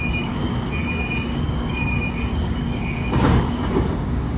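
Siemens S70 light rail train standing at the platform, its door warning beeping at one steady pitch about once a second, then stopping, followed by a loud thump about three and a half seconds in as the doors close. A steady low hum from the standing train runs underneath.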